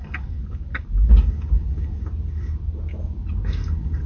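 A person chewing a mouthful of breaded chicken sandwich, with scattered small wet mouth clicks. There is a short low thump about a second in.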